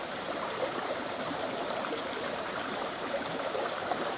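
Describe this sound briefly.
Shallow rocky stream running steadily, water rushing and gurgling over stones.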